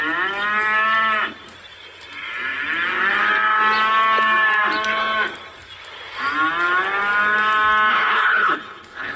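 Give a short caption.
Cattle mooing: three long, drawn-out moos with a short pause between each.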